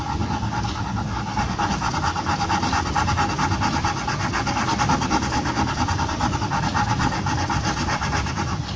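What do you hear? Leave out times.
Graphite pencil scratching on paper in rapid, short, repeated hatching strokes, stopping briefly a few times.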